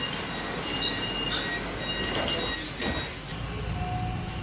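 MRT metro train running between stations, heard from inside the carriage: a steady rumble with thin high-pitched tones coming and going. About three and a half seconds in, the rumble turns lower and heavier.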